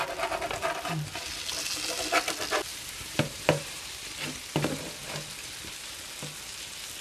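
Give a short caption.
Small bluefish and horse mackerel frying in oil in a pan over a wood fire.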